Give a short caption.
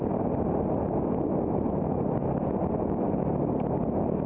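Honda CRF450RX dirt bike's single-cylinder four-stroke engine running under way, with wind on the microphone.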